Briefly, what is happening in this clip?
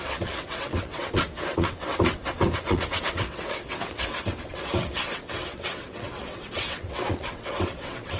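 Paintbrush scrubbing paint onto a stretched canvas.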